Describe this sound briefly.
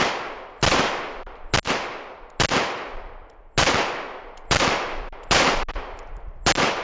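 Llama Max-1 .38 Super 1911-style pistol firing in two rapid strings of shots.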